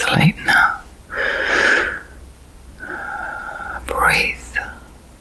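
A woman whispering softly in three short breathy phrases, with a sharp click about half a second in.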